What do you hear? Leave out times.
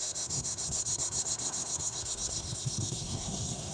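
A cicada singing close by.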